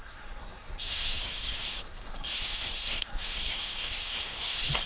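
Wind buffeting the camera microphone: a heavy low rumble with a high hiss over it that cuts out briefly three times.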